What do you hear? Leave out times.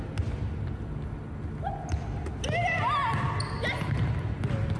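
Netball training on an indoor wooden court: sharp knocks of the ball being caught and of players' feet, brief shoe squeaks, and players' shouted calls, all echoing in a large empty hall.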